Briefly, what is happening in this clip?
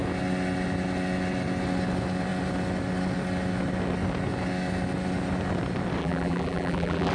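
Golfstream (Parsun) T8 two-stroke 8 hp outboard motor running steadily under way, with wind and water rushing past.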